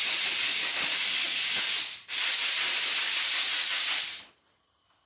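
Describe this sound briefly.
Compressed-air blow gun hissing in long blasts as it blows dust out of a lawn mower's pleated paper air filter.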